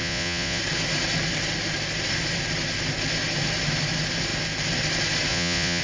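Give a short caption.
Triumph Rocket III motorcycle's three-cylinder engine running at a steady cruise, with a constant rush of wind noise over it.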